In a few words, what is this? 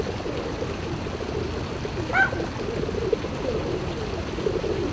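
pigeon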